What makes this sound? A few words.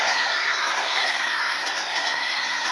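passenger train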